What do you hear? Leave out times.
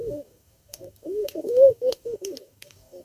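A dove cooing.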